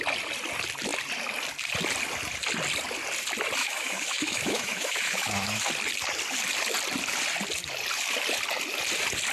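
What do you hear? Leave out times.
Footsteps wading through ankle-deep river water: a continuous run of splashes and sloshes as feet lift and drop through the shallows.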